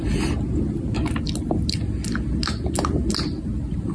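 A person chewing a bite of smoked turkey: faint, scattered mouth clicks and smacks, with two sharper clicks near the end.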